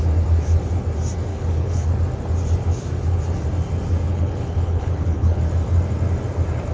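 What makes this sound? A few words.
ship engine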